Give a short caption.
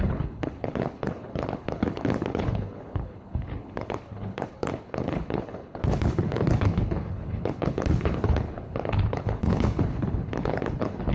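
Fireworks display: aerial shells and comets bursting in rapid succession.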